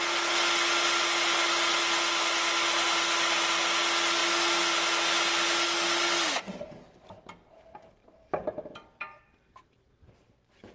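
Electric drill running at a steady speed as it bores a bolt hole through a snowblower's metal impeller blade and add-on paddle, cutting off abruptly about six and a half seconds in. A few knocks and clatters follow as the drill is lifted away, with one louder knock near the end.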